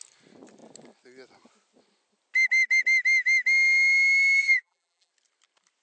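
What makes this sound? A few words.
whistle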